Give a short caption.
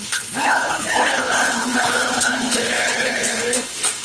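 A woman singing into a handheld microphone, long held notes that slide in pitch, over the steady sizzle of a hibachi griddle, with sharp clicks scattered throughout.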